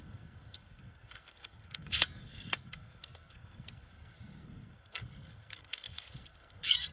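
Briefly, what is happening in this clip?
A tripod being unstrapped from a camera backpack and set up: scattered clicks and clacks of its leg locks and fittings.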